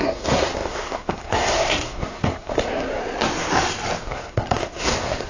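Utility knife slicing through packing tape along the seam of a cardboard box: irregular scraping and rasping with many short, sharp clicks as the blade and the carton are handled.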